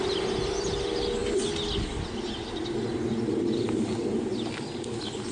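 Automatic half-barrier level crossing booms rising after a train has passed: a steady hum from the barrier mechanism that stops about one and a half seconds in. Small birds chirp over a low rumble that slowly fades.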